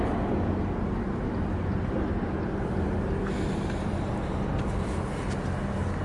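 Steady low engine drone from a large container ship passing close by: an even two-tone hum over a rushing haze, with a short bump right at the start.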